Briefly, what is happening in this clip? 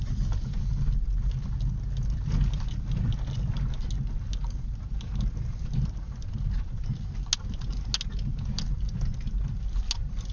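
Car driving on a gravel road, heard from inside the cabin: a steady low rumble of engine and tyres, with many scattered sharp clicks and rattles as it jolts over the stones.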